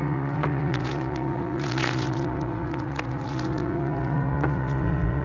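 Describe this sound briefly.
Motor of a small wooden boat running steadily under way: one continuous low drone whose pitch wavers slightly, dipping and recovering near the three-quarter mark. Brief sharp knocks and cracks come and go over it.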